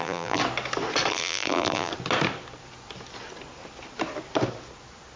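Plastic clips clicking and snapping as the stock front grille is worked free of a C7 Corvette Stingray's plastic front bumper cover, with plastic rattling. A quick cluster of sharp clicks comes in the first two seconds or so, then a few single clicks near the end.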